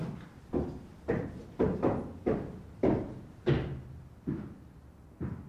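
Footsteps climbing a steep staircase, about ten firm treads a little under two a second, growing louder in the middle and fading near the end as the climber reaches the top.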